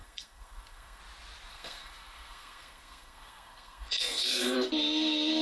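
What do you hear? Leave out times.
Short bursts of a voice-like sound.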